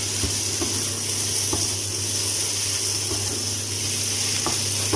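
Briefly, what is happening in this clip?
Mashed eggplant and sardines sizzling in a nonstick frying pan.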